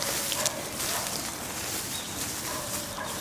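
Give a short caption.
Outdoor meadow ambience.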